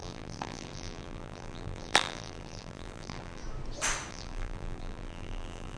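A golf club chipping a ball off a driving-range hitting mat: one sharp click of the strike about two seconds in, then a longer burst of noise a couple of seconds later. Birds chirp faintly in the background.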